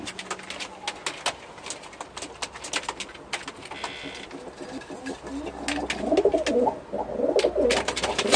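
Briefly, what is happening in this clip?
Domestic pigeons cooing.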